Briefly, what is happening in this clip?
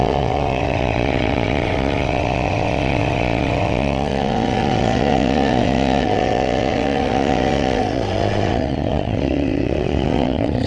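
ATV engine running under load.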